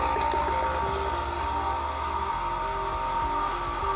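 Electric vacuum pump running steadily with a hum and a thin whine, pumping down a vacuum chamber.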